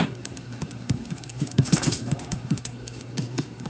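A brayer rolling through a thin layer of tacky black paint, giving an irregular run of small sticky clicks and crackles, densest about two seconds in.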